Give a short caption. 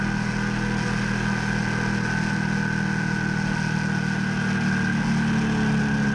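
Ducati Multistrada 1200S's V-twin engine running under way at a steady cruise.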